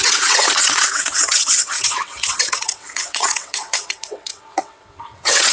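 Dice rattling in a plastic cup and clicking on a hard tabletop: a dense clatter at first, then separate clicks, then another burst of rattling near the end.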